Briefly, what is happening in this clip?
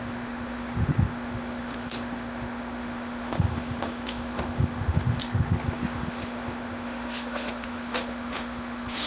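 Two people eating fried chicken by hand close to the microphone: chewing and lip smacks with scattered soft clicks, over a faint steady hum.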